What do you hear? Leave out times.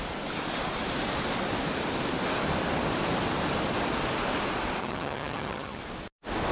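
Rough ocean surf breaking and washing up a beach, with wind on the microphone.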